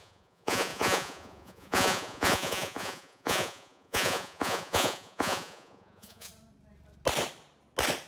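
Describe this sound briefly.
Pistol shots fired in fast strings of sharp cracks, often two or three close together.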